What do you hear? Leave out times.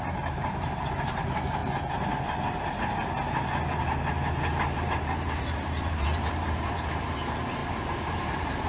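Heavy diesel earthmoving machinery running under load: a steady low engine drone over a dense metallic clatter.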